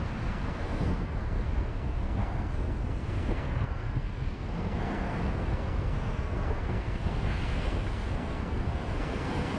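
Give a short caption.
Strong gale-force wind blowing on the microphone over the rush of breaking sea waves.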